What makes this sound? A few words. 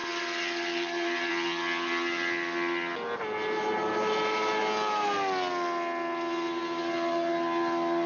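race car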